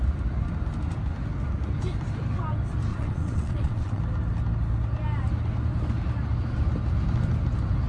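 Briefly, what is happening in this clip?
Cabin noise of a 2011 VDL Bova Futura coach on the move: a steady low drone of engine and road rumble, with tyre noise over it.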